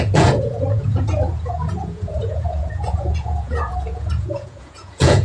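A coconut half being scraped against a coconut grater blade: a quick run of scraping strokes, about three a second, at the start, then quieter handling, and two more strokes near the end. A steady low hum runs underneath.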